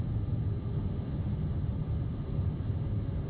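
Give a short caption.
Cockpit noise of an Airbus airliner taxiing with its jet engines at idle: a steady, loud low rumble with a few faint steady whines above it.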